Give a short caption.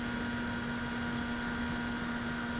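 Brushless outrunner motor (D2826-6, 2200 kV) turning an 8x6 propeller on a Bixler 1.1 foam plane in cruising flight, heard from the onboard camera: a steady drone that holds one pitch, with wind noise over the microphone.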